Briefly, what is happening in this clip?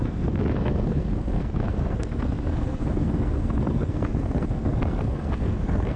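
Heavy wind buffeting the microphone on a small motorboat under way, with the boat's engine holding a steady hum underneath.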